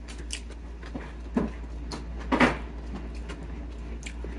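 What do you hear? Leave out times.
Scattered light clicks and a few short clatters of kitchen activity over a steady low hum.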